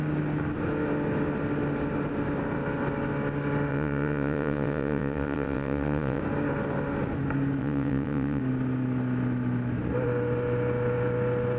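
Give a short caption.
Kawasaki Z1000's inline-four engine running at speed under the rider.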